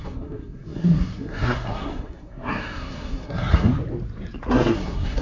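An angler's heavy breathing while straining against a big fish on the line: about five short breaths roughly a second apart.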